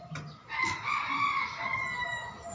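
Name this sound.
rooster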